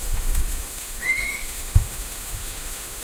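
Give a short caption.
Scallops cooking in butter in their own shells on hot coals, sizzling with a steady crackling hiss.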